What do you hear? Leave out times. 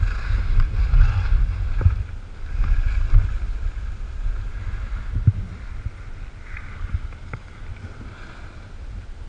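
Wind buffeting a helmet-mounted camera's microphone while skiing downhill, with skis scraping and hissing over firm, chopped snow through the turns and a few sharp knocks.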